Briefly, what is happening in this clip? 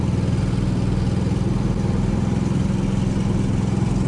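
Engine of a small off-road vehicle with wide tyres running steadily while driving.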